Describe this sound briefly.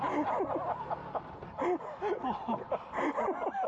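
Indistinct men's voices talking, in quick short phrases.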